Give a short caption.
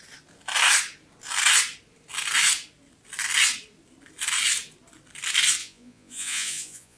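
A craft knife blade slicing through a thin slab of kinetic sand.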